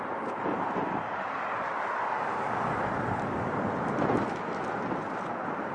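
Distant aircraft noise: a steady rushing that swells towards the middle, with a brief louder bump about two-thirds of the way through.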